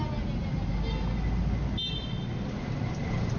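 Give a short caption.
Busy city-street traffic: motorcycles and cars running past, with passers-by talking.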